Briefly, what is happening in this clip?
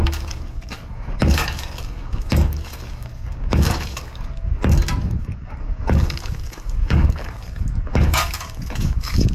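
Sledgehammer blows breaking up an old concrete footer.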